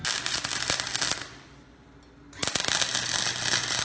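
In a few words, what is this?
arc welder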